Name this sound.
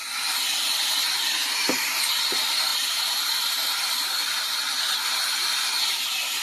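gas torch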